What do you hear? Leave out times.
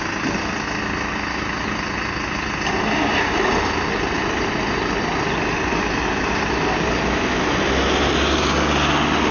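Diesel engines of fire trucks starting up and running in the station bays.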